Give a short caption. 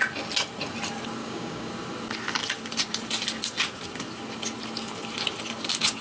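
Boiled shrimp and lobster in garlic topping being peeled and pulled apart by hand.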